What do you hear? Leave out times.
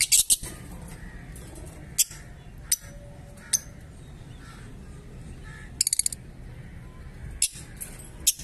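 Fischer's lovebirds giving short, sharp, high-pitched chirps at irregular intervals.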